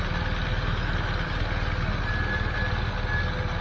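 BMW police motorcycles' boxer-twin engines idling: a loud, steady low rumble.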